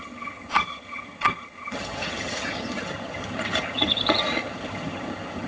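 Three sharp hammer blows about three-quarters of a second apart on a hard robinia (false acacia) box-strainer rail and post, each ringing with a clear note that shows how hard the timber is. After about two seconds there is only wind noise on the microphone and a few faint knocks.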